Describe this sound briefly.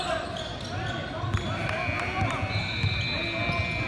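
Indoor basketball game sounds: spectators and players talking and calling out over the ball bouncing on the hardwood floor, with sneakers squeaking.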